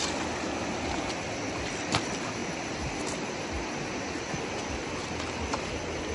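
Steady rush of river water flowing over rocks, with a few light clicks and one sharper tap about two seconds in.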